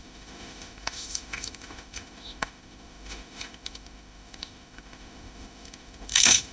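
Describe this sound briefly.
Dry firewood sticks being handled and a small wood fire being lit with matches.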